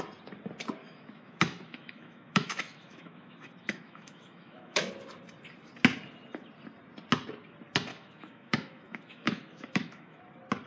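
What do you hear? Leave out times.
Basketball bouncing on a paved driveway.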